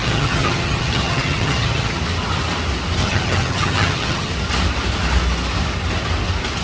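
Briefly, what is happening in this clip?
Heavy rain pouring steadily onto a tiled roof and the trees around it: a dense, even hiss over a deep rumble, with a few faint sharp ticks.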